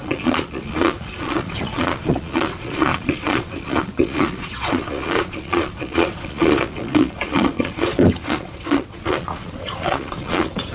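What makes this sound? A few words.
chewing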